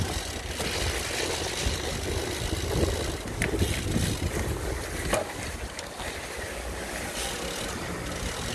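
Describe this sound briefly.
Mountain bike being ridden, heard through a phone on a handlebar mount: a steady rumble of wind on the microphone and tyre noise.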